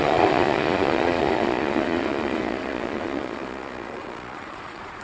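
Tail end of a heritage passenger train, with diesel locomotive 4204 at the rear, passing and fading away: steady rumble and clatter of wheels on the rails, growing steadily quieter.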